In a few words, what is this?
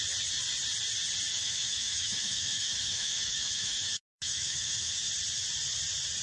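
insects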